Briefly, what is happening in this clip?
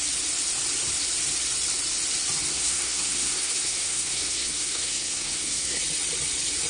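Kitchen tap running steadily into a stainless steel sink, the water splashing over raw chicken gizzards being rinsed and cleaned by hand.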